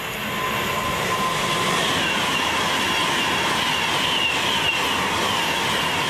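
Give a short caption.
Class 390 Pendolino electric express passing through at speed.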